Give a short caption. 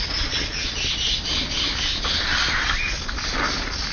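Swiftlet calls: a rapid series of high, repeated chirping twitters, the lure sound used to call swiftlets to a swiftlet house.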